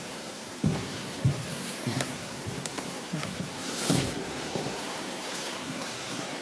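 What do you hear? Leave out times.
Congregation moving about in a large church hall: a steady hiss with scattered soft thuds and knocks from footsteps and pews, and faint murmuring.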